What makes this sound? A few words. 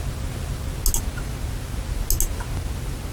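computer mouse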